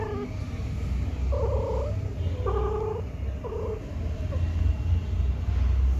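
Domestic cat giving short, low moaning calls, four in quick succession, over a steady low rumble.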